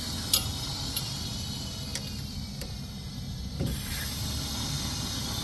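Nitrogen hissing faintly as it is blown through a heat pump's refrigerant line from the evaporator coil port, to purge a restriction. The hiss breaks off for about a second and a half midway and then resumes, with a couple of light clicks over a steady low rumble.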